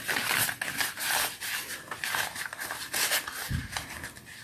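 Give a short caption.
Paper banknotes and a clear plastic binder envelope rustling and crinkling as a stack of bills is handled and tucked into the envelope: a continuous run of irregular rustles.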